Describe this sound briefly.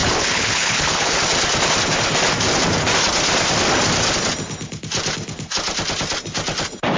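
Loud, dense machine-gun fire mixed with single gunshots, a continuous battle soundtrack.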